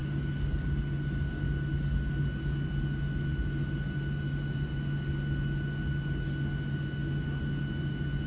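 Cabin noise of a Boeing 737-700 taxiing with its CFM56-7B engines at idle: a steady low rumble and hum, with a thin steady high whine above it.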